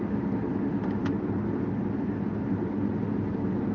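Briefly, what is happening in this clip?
Steady road noise and low engine hum heard inside a car's cabin while driving along a highway.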